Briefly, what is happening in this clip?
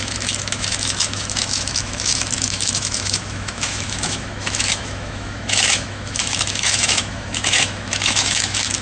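Wax paper crinkling and rustling in irregular bursts as a bar of soap is folded into it by gloved hands, over a steady low hum.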